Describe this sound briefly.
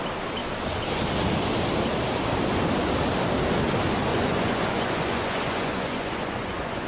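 Sea surf breaking and washing up a beach.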